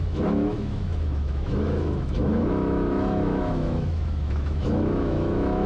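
Competition 4x4 winch truck's engine revving up and easing off again and again, heard from inside the cab, with a few short knocks from the truck.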